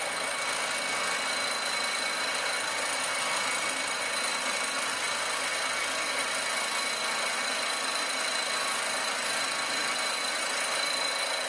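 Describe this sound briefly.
Circa 1948 Gorton 8-1/2D vertical milling machine cutting an aluminum casting.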